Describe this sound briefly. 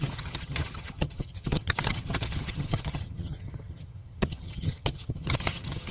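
Dyed gym chalk blocks being snapped and crushed by hand: a dense, continuous crunching and crackling of chalk crumbling, with many sharp snaps as pieces break off.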